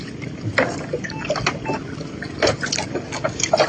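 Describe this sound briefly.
Water splashing and dripping with scattered irregular clicks and knocks as a gill net is hauled out of the water over the side of a small boat.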